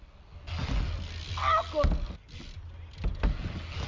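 Wind rumbling and buffeting on an action camera's microphone, with a short laugh partway through and a few sharp knocks in the second half.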